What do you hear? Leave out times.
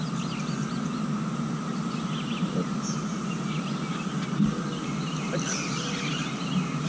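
Birds chirping and calling from the trees around the water over a steady low hum.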